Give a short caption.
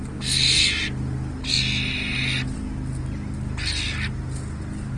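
Juvenile European starling giving its harsh baby squawk, short rasping calls repeated at irregular intervals. A steady low hum runs underneath.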